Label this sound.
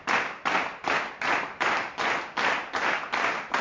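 audience applause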